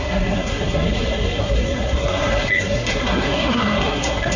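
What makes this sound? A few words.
copier beep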